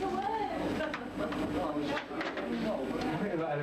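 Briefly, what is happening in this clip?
Background office chatter: several people talking at once, too jumbled to make out, with a steady low hum underneath.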